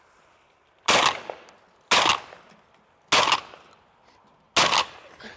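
Four shotgun shots about a second apart, each cracking sharply and dying away in a short echo, fired at pigeons flushing from a silo.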